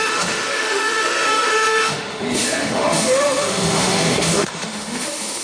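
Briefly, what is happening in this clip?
Two-head automatic pouch filling machine running its fill cycles.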